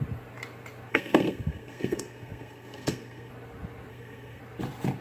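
Plastic bottles, a plastic spoon and a cardboard box being handled and set down on a tabletop: a scattered series of light knocks and clicks, loudest about a second in, over a faint steady hum.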